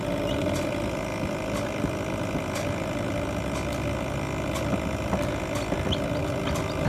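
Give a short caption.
Steady hum of a small computer fan running inside a still-air chick incubator.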